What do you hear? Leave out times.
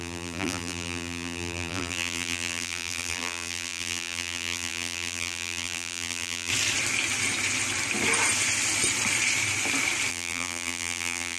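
Chicken frying in oil on a tawa, sizzling steadily, while a steel spatula stirs it with scrapes and sharp clicks against the pan.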